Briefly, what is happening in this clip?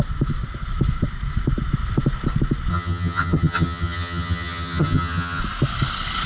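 Walking footsteps and backpack gear knocking against a chest-mounted action camera, with wind rumbling on the microphone.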